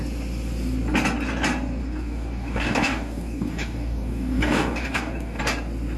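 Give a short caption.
Hitachi Zaxis 110 excavator's diesel engine running steadily from the operator's seat, with frequent irregular clanks and knocks as the bucket and its linkage scrape and smooth wet mud.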